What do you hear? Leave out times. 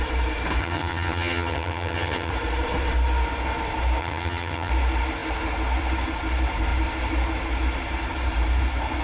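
MAX light rail train running along the track.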